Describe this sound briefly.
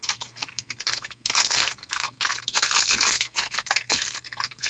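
Plastic wrapping on a box of trading-card packs being torn open and crinkled by hand, in uneven bursts of crackling with short pauses between them.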